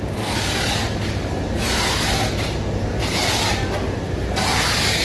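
Rasping, scraping strokes, about one every second and a half, each lasting about half a second, over a steady low hum.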